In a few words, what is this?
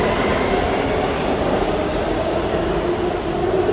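subway train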